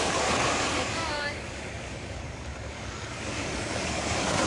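Small sea waves breaking at the shoreline and washing up the sand, surging twice: at the start and again near the end.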